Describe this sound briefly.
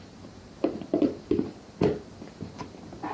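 Kitchen handling sounds.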